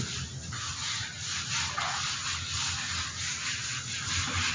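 Whiteboard being wiped clean by hand: a run of quick, repeated rubbing strokes.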